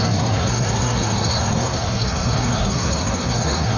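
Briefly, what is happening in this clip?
Crickets calling.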